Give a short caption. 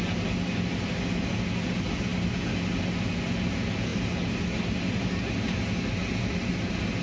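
Cabin noise of an Airbus A320-family airliner on approach, heard inside the cabin by the window: a steady rush of engines and airflow over a constant low hum, with no change throughout.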